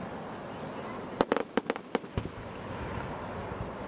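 Aerial fireworks going off: a rapid run of five or six sharp cracks about one and a half seconds in, over steady outdoor background noise.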